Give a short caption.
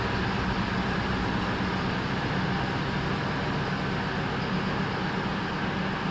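Rebuilt police car's engine running at idle, a steady sound.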